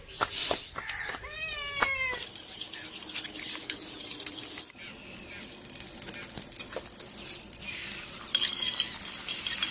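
A short animal cry that rises and falls in pitch, about a second in, over faint background; a few faint high calls come near the end.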